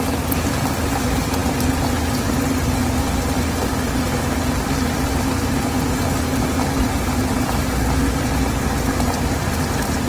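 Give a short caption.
Steady low hum with a pot of napa cabbage soup simmering under its lid on the stove.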